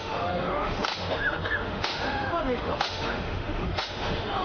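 Sharp drum strikes from a marching flute band's drums, one about every second in a slow, steady beat, with wavering voices in the background.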